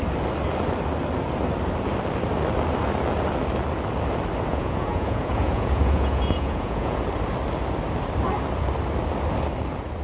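Heavy rain pouring steadily onto a flooded road, with vehicles splashing through the standing water and a brief low rumble about five and a half seconds in. The downpour softens a little near the end.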